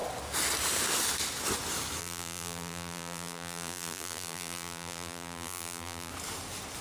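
Footsteps and scuffling through dry fallen leaves on a forest floor, with scattered rustles and crackles.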